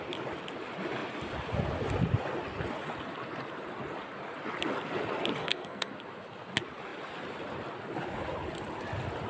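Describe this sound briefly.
Sea waves washing against rocks.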